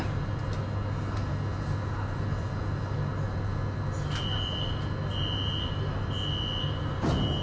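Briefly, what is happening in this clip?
Puzhen-built B-type metro train standing at a station with a steady low hum from its equipment.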